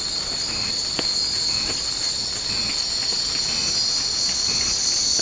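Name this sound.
cicada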